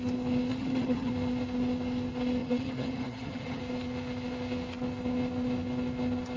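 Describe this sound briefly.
A steady electrical hum: one low tone with a fainter tone an octave above it. A few faint clicks come and go over it as the wiring and terminals are handled.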